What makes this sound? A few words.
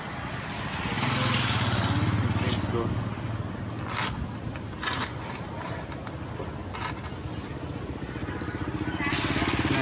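vehicle engine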